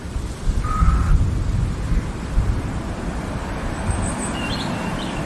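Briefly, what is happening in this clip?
Forest ambience: small birds chirping and twittering now and then.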